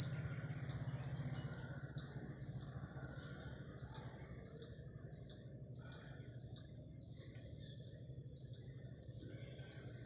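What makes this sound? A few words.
bird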